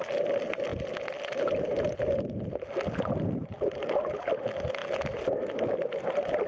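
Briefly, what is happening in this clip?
Muffled water noise and gurgling heard underwater, a steady rushing wash with a constant hum-like band and faint scattered clicks.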